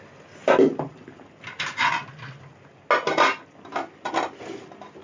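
Metal kitchenware being handled: aluminium pots, lids and steel plates clanking together on a counter. There is a loud knock about a second in, a ringing clink near two seconds, and a run of clatters around three to four and a half seconds.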